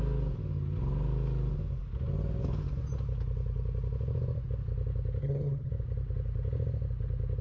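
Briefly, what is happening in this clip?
Side-by-side UTV engine running and revving up and down in short bursts as the machine crawls down a steep rock ledge, with occasional knocks and scrapes of tyres and chassis on the stone.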